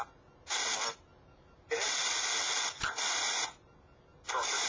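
Sono X10 spirit box app on a phone scanning, playing choppy bursts of radio-like static through the phone's speaker. The bursts start and stop abruptly, about four of them, from a fraction of a second to nearly two seconds long, with a sharp click about three seconds in.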